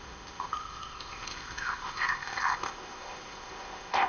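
Port poured from a glass decanter into a small glass, heard faintly. A light clink of glass with a brief ring comes about half a second in, followed by a soft, irregular trickle of liquid.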